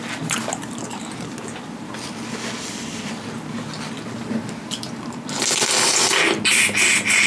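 Close-up eating of a boiled crawfish held to the lips: a quick run of crunching, wet mouth noises about five and a half seconds in, after a quiet stretch.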